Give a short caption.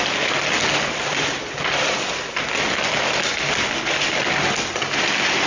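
Expanded clay pebbles pouring out of a plastic bag onto a heap of potting soil.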